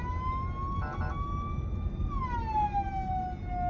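Emergency vehicle's siren on a slow wail, heard from inside the cab over engine and road rumble: the tone rises slowly, holds, then falls back down. A short extra tone cuts in briefly about a second in.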